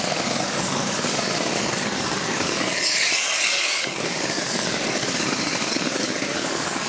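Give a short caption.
Shotcrete nozzle blasting sprayed concrete with compressed air: a loud, steady rushing noise.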